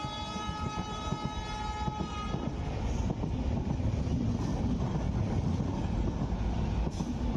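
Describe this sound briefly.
WAP7 electric locomotive honking as it passes.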